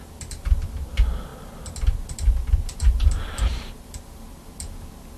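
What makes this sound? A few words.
computer mouse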